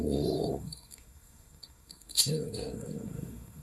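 A man's voice holding two drawn-out hesitation sounds: one at the start that lasts about a second, and a second one about halfway through that fades away. A short click comes just before the second.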